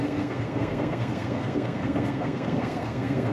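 Steady outdoor background noise: wind on the microphone, with a faint low hum that fades after about a second.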